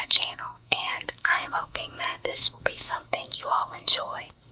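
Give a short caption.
Soft whispered speech with small clicks between words, over a faint steady low hum.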